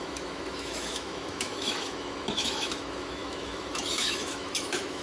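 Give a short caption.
A perforated steel spatula stirring and scraping spiced potato pieces around a nonstick kadai, with irregular scrapes and taps, while the masala sizzles as the potatoes are dry-roasted (bhuna) in it. A steady low hum runs underneath.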